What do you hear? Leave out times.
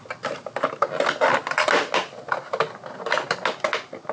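Brushless motor and drivetrain of a Carson Virus 6S 1:8 RC buggy revved in four short throttle bursts, each a loud rising and falling whine that starts and stops sharply.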